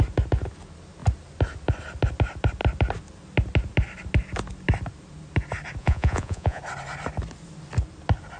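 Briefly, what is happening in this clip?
A stylus tapping and sliding on a tablet's glass screen while writing by hand: quick, irregular clicks in clusters, with a soft scratchy hiss between some of them.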